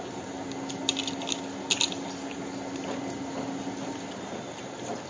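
Fingers mixing and squeezing soft cooked rice with fried greens on a plate, a soft squishing, with a few short clicks about a second and a half and one and a half seconds in.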